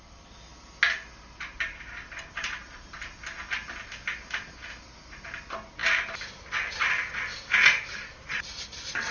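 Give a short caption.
Irregular metal-on-metal clinking and clanking from the steel fittings of a tilt-down pole being worked on, each knock ringing briefly.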